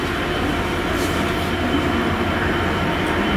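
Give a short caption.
Diesel locomotive approaching with a heavy train, its engine drone steady and getting slowly louder, with a few faint clicks.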